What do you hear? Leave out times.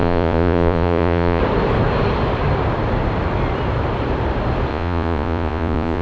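Airbus A300-600 jet airliner's twin engines at climb-out power just after takeoff.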